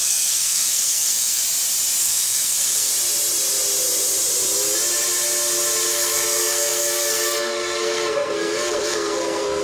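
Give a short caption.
Shay geared steam locomotives venting steam with a loud, steady hiss.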